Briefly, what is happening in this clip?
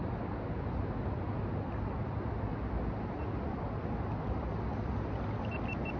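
Steady outdoor wind rumbling on the microphone, with small waves lapping at the lakeshore.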